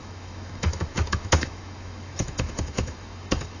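Computer keyboard keys being typed in short runs of clicks, two or three bursts a second or so apart, as a word is entered.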